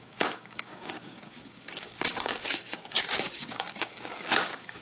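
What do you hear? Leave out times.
A Re-Ment blind-box package being opened by hand: plastic packaging tearing and crinkling in fits and starts, with a few sharp clicks.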